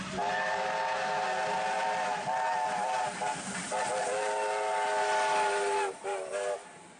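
Steam locomotive's chime whistle sounding several notes at once as the train passes: a long blast, a short break, a second long blast, then a short final toot. Under it is the steady noise of the passing train, which carries on more quietly once the whistle stops.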